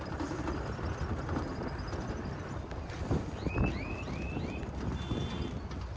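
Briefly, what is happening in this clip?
Off-road jeep driving over a rough track, with a low engine rumble and repeated knocks and clunks from the bumpy ride.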